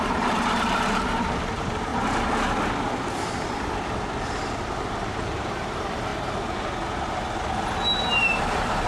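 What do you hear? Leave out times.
Heavy bus engines running as vintage double-deckers drive past.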